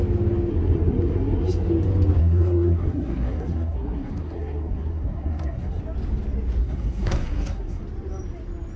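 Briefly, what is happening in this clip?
Diesel drivetrain of a 2006 New Flyer D40LF city bus heard from inside the cabin.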